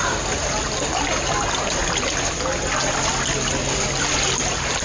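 Water sloshing and trickling with small splashes as people swim through a shallow river channel, heard from just above the water surface.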